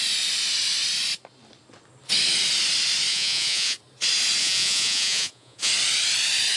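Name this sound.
spray can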